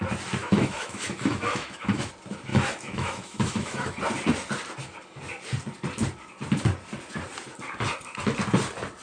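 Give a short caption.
Two Dobermans play-fighting.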